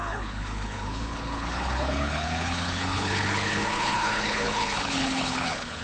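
Chevrolet Niva's engine revving under load as the car is dragged out of deep mud on a tow rope. The revs climb from about a second in, hold high, then fall away near the end.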